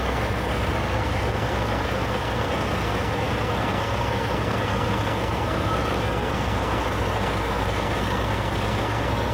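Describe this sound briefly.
Dump truck's diesel engine running steadily while its backup alarm beeps at a regular pace, the warning that the truck is reversing.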